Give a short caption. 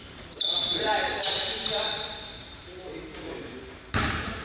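Basketball game sounds in a reverberant gym: sneakers squeak in short high chirps on the hardwood floor and players' voices call out.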